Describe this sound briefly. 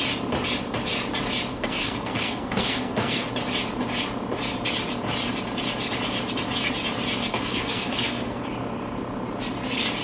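Whisking in a small bowl with a hand-held utensil, a fast run of scraping strokes against the bowl, broken by a few brief pauses. Underneath is a steady hum made of several steady tones.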